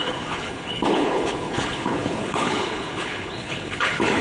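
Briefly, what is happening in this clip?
Tennis balls struck by racquets in a short rally.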